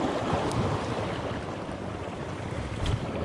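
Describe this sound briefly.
Small waves washing and lapping over shallow reef rocks at the water's edge, with wind on the microphone.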